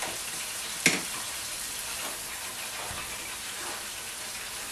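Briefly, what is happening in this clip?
Steady sizzle of food frying in oil.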